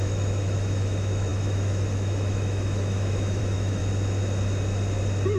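The ATR 72-500's two turboprop engines and six-blade propellers droning steadily with a deep, even hum, heard from inside the cockpit. Near the end a warbling tone sweeps up and down about three times over roughly a second.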